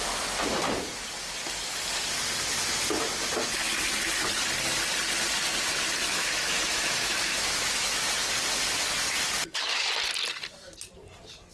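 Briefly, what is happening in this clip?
Water splashing and sloshing in plastic tubs, with plastic bags crinkling and small knocks as live eels are tipped from bags into the water.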